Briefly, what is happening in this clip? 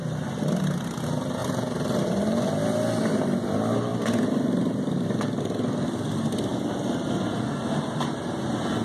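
A group of motorcycle engines running together at low speed, many pitches rising and falling over one another as the bikes throttle up and ease off.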